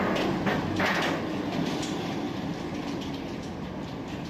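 A car driving up a portable loading ramp onto a car-carrier wagon, its engine running. There are several clanks in the first second or so as the wheels go onto the ramp, then a steady rumble.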